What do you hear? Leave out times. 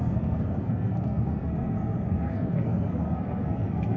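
Boat engines running with a steady low rumble, a ship manoeuvring in port with a pilot boat close by.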